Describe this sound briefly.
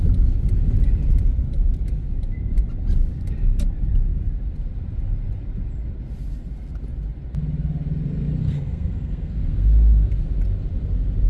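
Low, steady rumble of a car's engine and tyres, heard from inside the moving car's cabin.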